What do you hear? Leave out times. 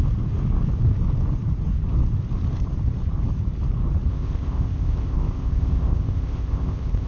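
Wind buffeting the microphone on a moving bicycle: a loud, steady low rumble.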